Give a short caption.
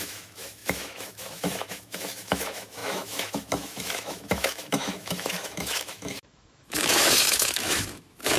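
Hands squeezing and stretching slime.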